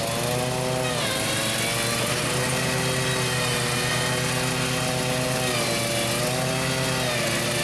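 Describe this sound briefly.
Husqvarna riding lawn tractor running hard as it is driven across grass, its engine pitch rising and falling again and again.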